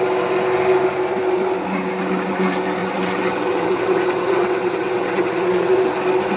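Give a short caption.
Three-phase electric induction motor driving an NS80 self-priming centrifugal water pump through a flexible rubber coupling, running steadily with a hum and whine.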